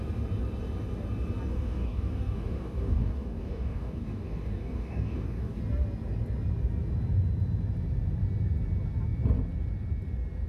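Cabin noise of a Boeing 757 taxiing: a steady low rumble of the jet engines at taxi power and the rolling airframe, with a faint high engine whine that drifts slowly in pitch. A single short bump comes near the end.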